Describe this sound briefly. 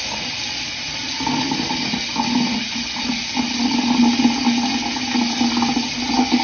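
Bathroom sink tap running with a steady hiss.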